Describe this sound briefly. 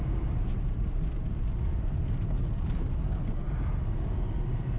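Classic Lada Zhiguli engine and road noise heard from inside the cabin, driven hard on a rough, potholed snow track.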